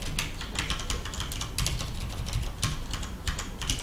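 Computer keyboard typing: irregular key clicks, about three a second, as a word is typed.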